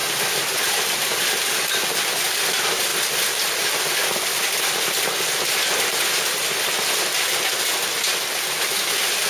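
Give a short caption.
Hailstones and heavy rain pelting paving stones in a dense, steady hiss peppered with countless small sharp hits.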